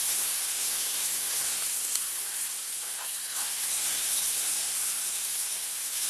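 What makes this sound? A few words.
frying fish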